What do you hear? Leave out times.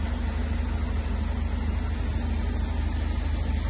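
Large diesel engine of an SMV heavy-duty forklift idling steadily, a deep even hum.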